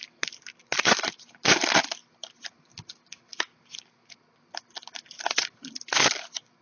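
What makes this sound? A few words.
foil wrapper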